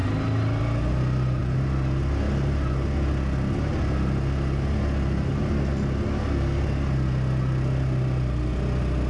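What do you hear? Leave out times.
Single-cylinder engine of a CFMOTO UForce 500 side-by-side running steadily at low trail speed, heard from on board.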